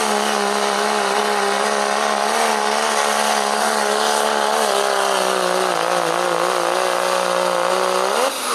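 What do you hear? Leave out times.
Diesel Dodge Ram pickup engine at full power dragging a pulling sled.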